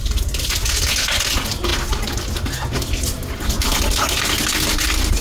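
Water splashing during a bucket bath, in two crackly bursts: about half a second in and again near the end.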